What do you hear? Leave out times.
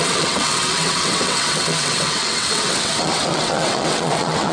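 Small saddle-tank steam locomotive (1340 Trojan) pulling a short train away, with a steady hiss of steam.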